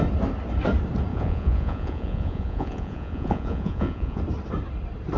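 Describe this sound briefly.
Passenger train running on the rails: a steady low rumble with irregular clicks and knocks of the wheels over the track, as the train comes into the station.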